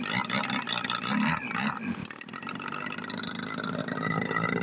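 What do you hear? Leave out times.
Engine of a large radio-controlled aerobatic model airplane idling steadily while the plane is held on the ground.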